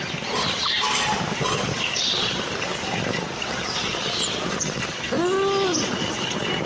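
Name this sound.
cat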